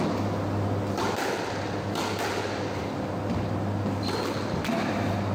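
Squash rally: the ball knocked by rackets and smacking the court walls at an uneven pace, with a brief high squeak of a shoe on the wooden floor about four seconds in, over a steady low hum.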